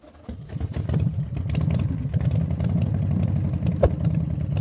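Truck engine sound starting up and settling into a steady, pulsing idle rumble, with a single sharp click about four seconds in.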